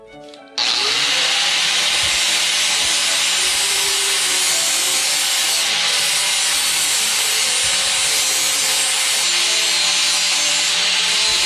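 Angle grinder switched on about half a second in, its motor spinning up with a short rising whine, then running steadily as it grinds on stainless steel exhaust tubing.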